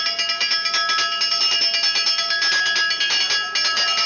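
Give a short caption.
A hand bell rung rapidly and loudly.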